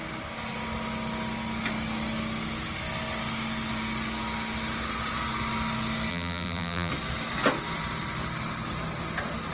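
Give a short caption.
John Deere 75D compact excavator's diesel engine idling steadily.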